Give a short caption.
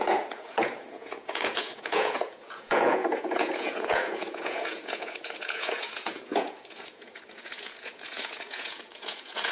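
Trading-card packaging being handled and a 2011 Panini Absolute Football pack opened by hand.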